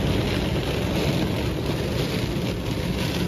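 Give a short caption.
Automatic car wash heard from inside the car: water spraying and beating on the roof and windows with a steady rushing noise.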